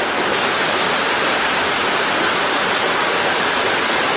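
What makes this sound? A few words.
stream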